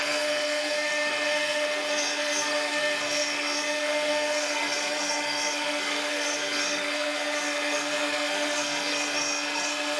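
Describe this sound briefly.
Double-head CNC wood router running and cutting outlines into a board. Its spindle gives a steady whine over an even rushing noise from the cut and the dust extraction.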